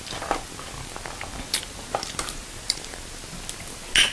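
King crab leg shell being cracked apart by hand: faint small clicks and crackles as the shell is worked, then one sharp, loud crack near the end.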